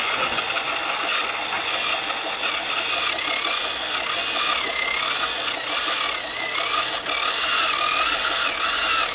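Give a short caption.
Small electric air compressor on an RC Scania wrecker model, running to work its air dampers.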